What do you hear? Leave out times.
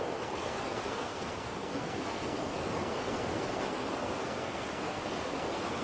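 Small waves breaking on a sandy beach, with foamy surf washing up the shore in a continuous rush that swells and ebbs.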